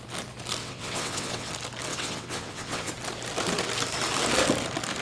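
Clear plastic bag crinkling as hands open it and rummage inside for a bone cast, with irregular crackles that get busier and louder about three and a half seconds in.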